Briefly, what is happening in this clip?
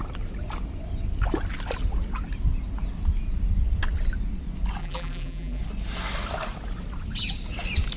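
Shallow muddy water sloshing and trickling as a man wades and works a fishing net by hand.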